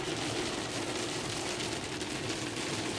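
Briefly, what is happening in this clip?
Heavy rain drumming on a moving car, heard from inside the cabin over steady road and engine noise.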